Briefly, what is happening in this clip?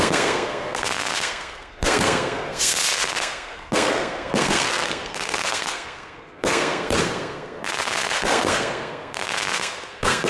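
Pyroland Hexenblitz consumer firework battery firing.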